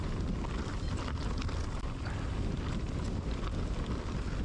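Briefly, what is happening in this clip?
Wind buffeting an action camera's microphone and a mountain bike's tyres rumbling over a rough, rocky trail at speed on a descent, with a few sharp knocks from the bike hitting rocks.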